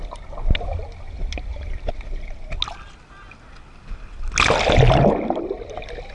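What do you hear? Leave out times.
Swimming-pool water sloshing and gurgling, heard partly from under the water.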